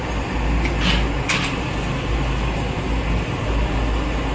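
Steady low rumble of background noise, with two brief paper rustles a little past a second in as sheets of flatbread are handled on wax paper.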